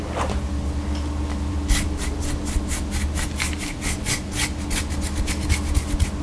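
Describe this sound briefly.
Plastic tool scraping pressed eyeshadow powder out of a makeup palette's pans, quick rasping strokes in runs with short pauses, the crumbled powder falling into a glass dish.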